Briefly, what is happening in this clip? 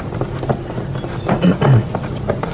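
Irregular clicks and taps of a Phillips screwdriver working a hose clamp loose on a car's air intake hose.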